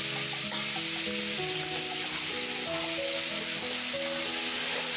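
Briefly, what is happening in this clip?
Minced garlic sizzling in hot oil in a metal pot, with a ladle clinking and scraping against the pot.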